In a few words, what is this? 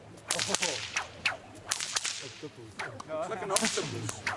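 whip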